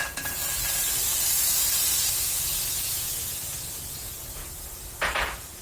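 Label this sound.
sizzling butter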